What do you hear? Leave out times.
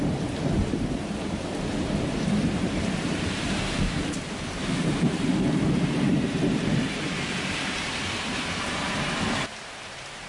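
Rain falling steadily in a thunderstorm.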